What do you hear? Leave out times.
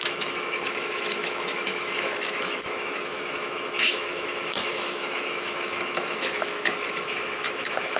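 Small metal clicks and taps of a hex key and screwdriver working on the receiver of a GHK AKMS gas-blowback airsoft rifle, freeing the hop-up chamber.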